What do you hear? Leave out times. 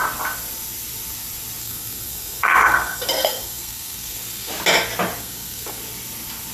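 Waring Pro Belgian waffle maker cooking with its lid shut: a faint steady hiss of steam and sizzling batter.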